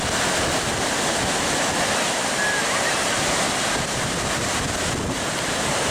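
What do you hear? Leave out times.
Strong surf in 3 to 4 foot seas breaking and washing around a grounded seaplane, with high wind buffeting the microphone; a steady, dense rush of water and wind noise.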